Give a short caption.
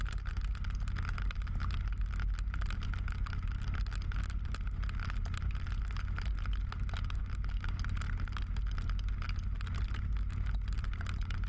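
Harley-Davidson motorcycle's V-twin engine running steadily at cruising speed, heard from a camera mounted on the bike, with wind and rain crackling on the camera.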